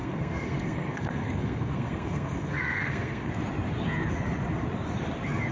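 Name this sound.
crow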